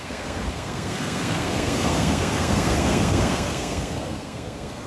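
Surf on a sandy beach: a wave breaks and washes up the shore, swelling to a peak about halfway through and then receding, with wind rumbling on the microphone.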